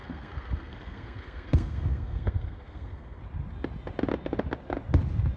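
Aerial fireworks shells bursting: a loud boom about one and a half seconds in, a quick string of smaller pops a couple of seconds later, then another loud boom near the end.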